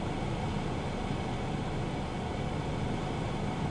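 Steady low rumble and hiss, even throughout, with no distinct events.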